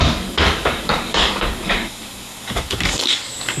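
Quick footsteps on a hardwood floor, a string of sharp steps about three a second, with a short lull around two seconds in before a few more.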